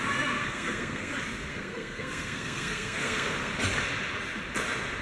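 Ice hockey being played in a rink: a steady wash of skates on the ice and voices calling out, with two sharp clacks about a second apart near the end.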